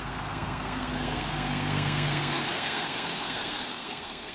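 Crushed stone chips sliding off the raised body of a Tata 3118 tipper truck in a steady rushing pour, over the truck's diesel engine running for the hydraulic hoist; the engine hum drops away nearly three seconds in.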